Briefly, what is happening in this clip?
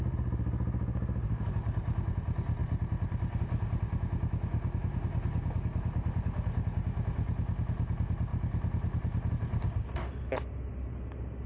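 Sport motorcycle engine idling with a steady, fast pulse.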